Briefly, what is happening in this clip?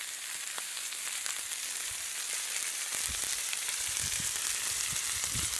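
Lamb rib chops searing in oil on a hot round flat-top griddle: a steady sizzle with scattered small pops and crackles.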